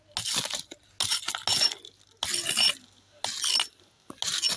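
A metal hand tool striking and scraping against rock, in five separate bursts about a second apart. Each burst is a sharp clink followed by a short gritty crunch of stone and loose gravel.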